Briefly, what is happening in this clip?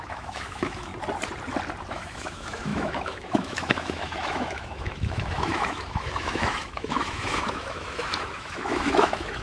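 Shallow muddy water splashing and trickling as people wade through it and scoop up mud by hand. Small irregular splashes follow one another closely.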